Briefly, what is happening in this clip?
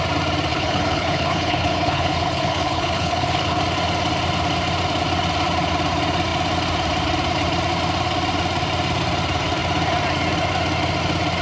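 Homemade boat outboard built from a 6 hp four-stroke engine driving through a three-wheeler motorcycle gearbox, running steadily under way at an even speed.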